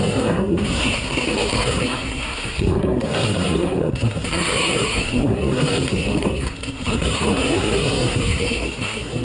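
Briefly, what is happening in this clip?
Wind buffeting a helmet camera's microphone as a telemark skier descends, with skis scraping and hissing over packed snow.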